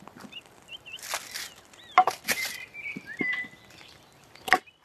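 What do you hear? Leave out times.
Carrots being peeled and cut on a wooden cutting board: irregular sharp knocks of the blade against the board, a few short scrapes, with faint bird calls chirping in between.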